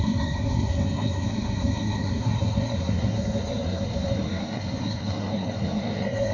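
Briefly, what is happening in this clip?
BEKO WRE6512XWWE washing machine spinning up: the motor's whine rises slowly in pitch.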